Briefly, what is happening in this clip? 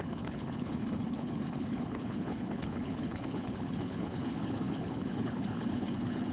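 8 HP Briggs & Stratton single-cylinder engine running steadily under load, driving a homemade wooden rail kart along the rails through a belt drive.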